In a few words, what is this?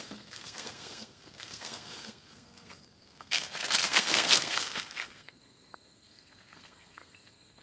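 footsteps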